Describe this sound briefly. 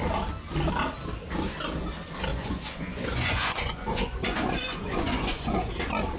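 Domestic pigs, a sow and her piglets, grunting and calling in short, irregular sounds, with an occasional sharp higher sound mixed in.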